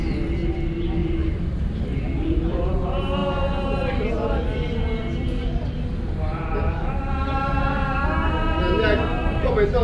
永康公園, Taoyuan City - learning to sing Japanese songs
A group of old people are learning to sing Japanese songs, in the Park, birds sound
Taoyuan City, Taiwan, 27 June 2017, ~07:00